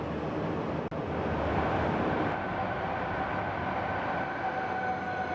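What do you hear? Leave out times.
Bombardier low-floor tram running in an underground tunnel, with a steady rumble of wheels on rails.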